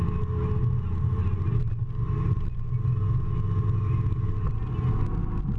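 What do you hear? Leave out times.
Ford TW-25 tractor's turbocharged six-cylinder diesel engine running steadily under ploughing load, a loud low rumble.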